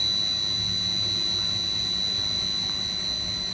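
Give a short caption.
Snack-pellet extruder line running: electric drive motors give a steady high-pitched whine over a low hum.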